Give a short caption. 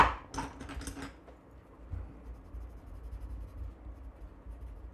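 Pen and felt-tip marker scratching and rubbing on paper.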